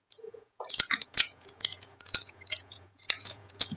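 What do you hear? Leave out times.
Close-miked chewing of hand-fed rice and curry.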